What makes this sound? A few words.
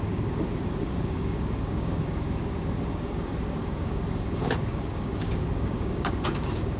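plastic bag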